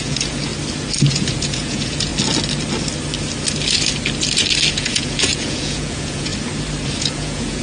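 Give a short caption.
Small beads clicking and rattling as they are picked up and threaded onto beading line: scattered light clicks.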